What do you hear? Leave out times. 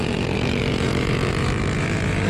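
Go-kart engines running flat out on a dirt track, their pitch swelling and falling several times as karts race around the course.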